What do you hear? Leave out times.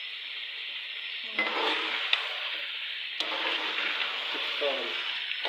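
Food frying in hot oil in a pan with a steady sizzle, stirred with a utensil.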